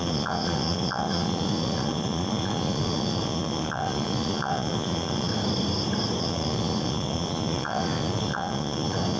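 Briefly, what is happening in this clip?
Night insect chorus of crickets and other insects: several steady high-pitched trills at different pitches.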